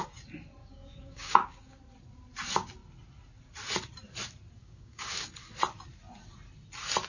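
A handmade axe blade made from a tractor's plough disc chopping through a banana plant stem into rounds, cutting down onto a wooden board: about seven chopping strokes, roughly one a second.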